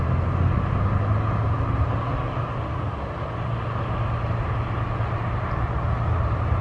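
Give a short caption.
Steady drone of car traffic passing on a road.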